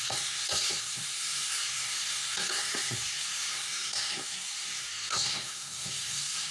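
Bitter melon, egg and anchovies sizzling in a hot wok while a metal spatula stirs them. The spatula scrapes and clacks against the pan at uneven intervals, about eight times.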